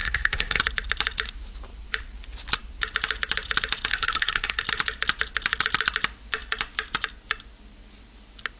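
Typing on a KBD67 MKII mechanical keyboard fitted with NovelKeys Blueberry tactile switches lubed with Krytox 3203: a quick, dense run of key clacks that thins to a few scattered presses near the end.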